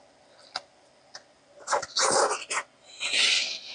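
A person eating a wrap: faint mouth clicks while chewing, then two breathy bursts in the second half, a sharp one about two seconds in and a softer hiss near the end, like forceful breaths through the nose.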